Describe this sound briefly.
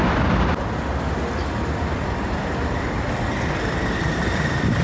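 Busy city street ambience with road traffic running past.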